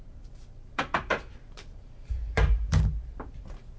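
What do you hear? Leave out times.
Two quick runs of clicks, typical of typing on a computer keyboard.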